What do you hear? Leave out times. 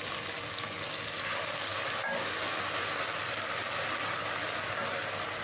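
Garlic, ginger and green chilli paste sizzling in hot oil with fried onions in a steel pot, stirred with a wooden spoon.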